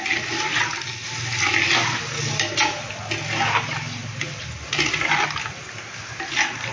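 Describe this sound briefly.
A spoon stirring chicken pieces in yogurt, tomatoes and water inside a clay handi: wet sloshing and squelching, with a few sharp knocks of the spoon against the clay pot.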